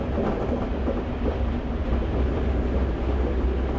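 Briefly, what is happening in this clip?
Inside a Toei 5300 series train with Mitsubishi GTO-VVVF traction equipment running at speed: a heavy, steady rumble of wheels and running gear.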